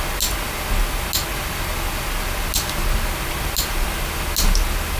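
Computer mouse clicking: about five sharp single clicks roughly a second apart while a web page is scrolled, over a faint low hum.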